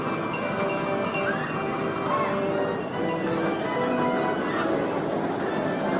City Centre, Sheffield, South Yorkshire, UK - Halloween Carousel
Halloween party in Sheffield. Carousel scarier than ever.